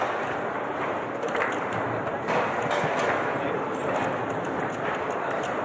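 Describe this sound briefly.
Table football being played on a Lehmacher table: irregular sharp clacks of the ball and figures being struck, over a steady hubbub of voices.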